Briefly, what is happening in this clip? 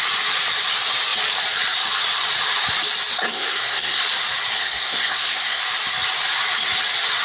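Marinated duck meat sizzling in hot mustard oil in a wok while a spatula stirs it, the spatula now and then clicking and scraping against the pan.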